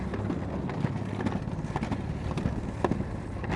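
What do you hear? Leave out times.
Alpine slide sled running down its concrete track: a steady rumble with frequent sharp clicks and knocks throughout the ride.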